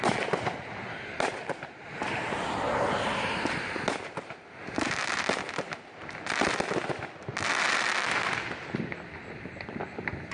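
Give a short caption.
Aerial fireworks going off.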